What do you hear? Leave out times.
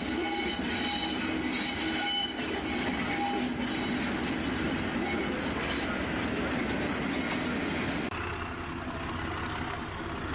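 Diesel locomotives, a Class 37 leading, running through the station with engines running and wheels clicking over rail joints.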